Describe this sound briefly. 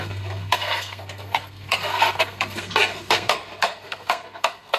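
Metal spoon scraping and clicking against a metal 9x13 baking pan as butter is spread over its bottom: a quick, uneven run of scrapes and taps.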